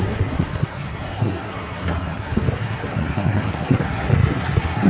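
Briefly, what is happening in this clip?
Wind rumbling on a handheld phone's microphone, with footsteps and handling noise as someone walks over dirt and dry leaves.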